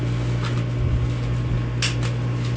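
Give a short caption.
A black plastic mailer package being handled, with several short crinkling rustles of the plastic over a steady low hum.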